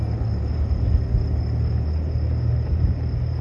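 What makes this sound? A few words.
vehicle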